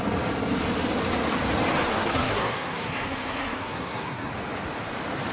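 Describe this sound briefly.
Ocean waves washing ashore.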